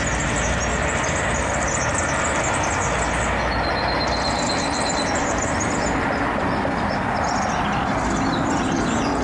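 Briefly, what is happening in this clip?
Countryside ambience: a high insect chorus chirring in long stretches, breaking off and starting again several times, over a steady haze of background noise.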